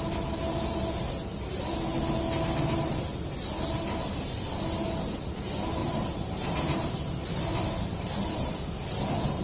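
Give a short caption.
Automatic spray gun of a CNC spraying machine spraying in passes.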